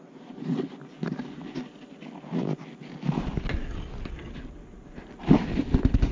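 Cardboard phone boxes being handled and set down on a wooden table: a series of irregular soft knocks and thumps, the heaviest cluster about five and a half seconds in, with rubbing and handling noise on the handheld camera.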